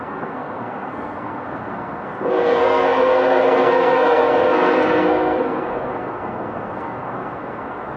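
Locomotive air horn sounding one long blast of about three seconds, several pitches together, starting a little under two and a half seconds in, over steady background noise.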